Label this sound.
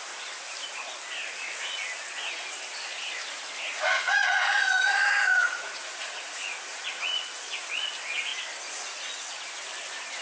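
rooster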